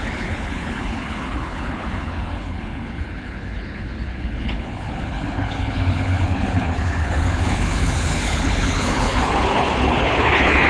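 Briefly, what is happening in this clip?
Road traffic: a steady low rumble of passing vehicles.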